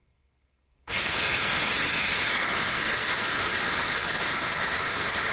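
High-pressure air hissing out of a scuba tank fill valve's bleed screw, starting suddenly about a second in and holding steady: the compressor's fill hose being vented of its pressure.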